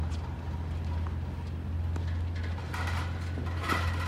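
Tennis ball struck by rackets and bouncing on a hard court during a rally: several short, sharp pops spaced irregularly, a second or less apart, over a steady low background hum.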